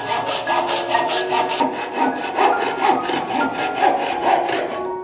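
A metal-framed hand saw cutting through a thin, dry tree branch in quick, even back-and-forth strokes. The sawing stops about five seconds in.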